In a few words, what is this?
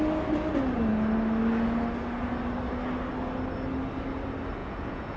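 jet engine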